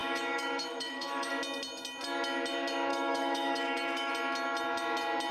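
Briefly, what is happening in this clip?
Railroad grade-crossing warning bell ringing rapidly and steadily, while an approaching diesel locomotive's horn sounds in the distance for the crossing.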